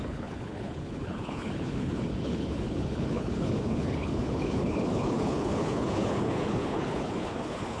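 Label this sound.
ocean surf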